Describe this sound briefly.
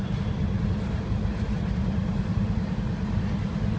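Double-stack container freight train rolling past with a Norfolk Southern diesel locomotive among its cars: a steady low rumble with an engine drone held at one pitch.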